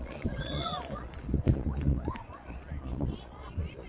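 Children's voices calling and shouting across a soccer field in short, high-pitched cries, over scattered low thumps and rumble.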